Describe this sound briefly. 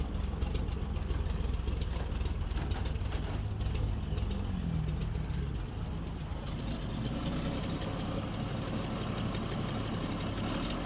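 An old ZIL truck's engine idling steadily.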